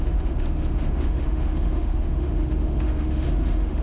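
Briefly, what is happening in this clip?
Caterpillar 308E excavator's diesel engine running steadily with a constant drone while the machine travels on its tracks.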